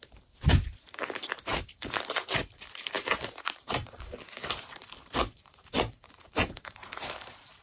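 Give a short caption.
Hands squeezing, stretching and folding a large mass of thick, glossy slime, making dense, irregular sharp pops and crackles.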